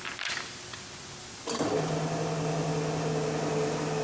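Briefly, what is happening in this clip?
Portable sawmill's saw-head up/down motor raising the head along the mast: a few clicks from the control switches.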